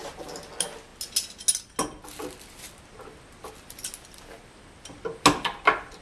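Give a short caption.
Steel F-clamps with screw handles being slid and tightened to clamp a glued repair piece onto a wooden drawer front. A run of small clicks and rustles comes first.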